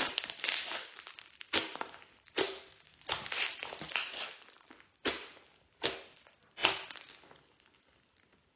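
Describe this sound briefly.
Thick foam-bead slime being squeezed, pressed and stretched by hand, crackling and popping in repeated bursts.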